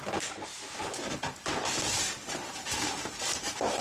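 Hands tying a ribbon around the neck of an inflated latex balloon: rubber rubbing and ribbon rustling, with a few sharp snaps, the loudest near the start and near the end.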